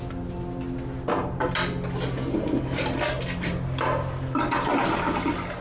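Kitchen water splashing and running in irregular bursts during cooking, starting about a second in, over a steady low hum.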